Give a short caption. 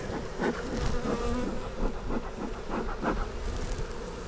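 Honey bees buzzing around an opened hive.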